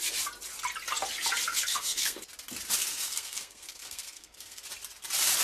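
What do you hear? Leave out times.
Raw taro corms being scrubbed and peeled by hand over a steel sink: rough rubbing and scraping strokes.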